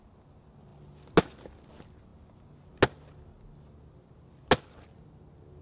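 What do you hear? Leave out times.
A wooden stick striking a box of Otter Pops freezer pops and their plastic tubes on grass. It starts with five single hard blows spaced well apart.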